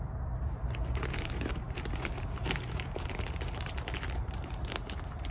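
Small wood fire crackling inside a folding Bushbox metal stove, with many sharp pops and snaps scattered through it.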